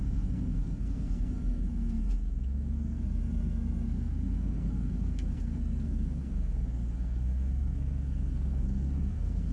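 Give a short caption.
Off-road vehicle engine running at low revs: a steady low rumble whose pitch wavers slightly, with a few faint clicks.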